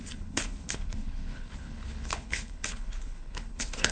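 A tarot deck being handled and shuffled in the hands, with a handful of soft separate card clicks.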